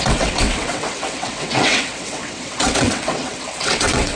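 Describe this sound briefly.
A kitchen knife slicing a green pepper into thin rings on a plastic cutting board: a few short, irregular taps as the blade meets the board.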